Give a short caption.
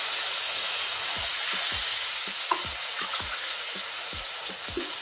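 Hot oil and moong dal in a pan sizzling as water is poured in from a steel tumbler; the sizzle slowly fades as the water cools the pan.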